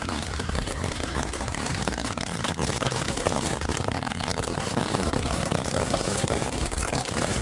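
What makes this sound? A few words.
firecracker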